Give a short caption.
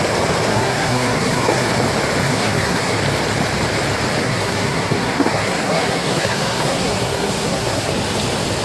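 Muddy flash-flood water rushing down a dry wadi's gravel bed as the flood arrives, a steady rushing noise.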